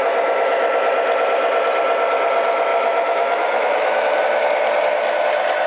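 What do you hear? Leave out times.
Model diesel switcher locomotive's sound system: a short horn blast.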